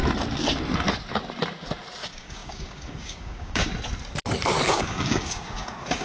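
Stunt kick scooter rolling over concrete with a low rumble from its wheels, and sharp clacks and knocks of the scooter striking the pavement. The loudest knock comes about three and a half seconds in and is followed by a brief scraping burst.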